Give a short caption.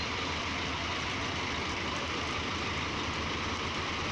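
Tractor diesel engine running steadily at low revs.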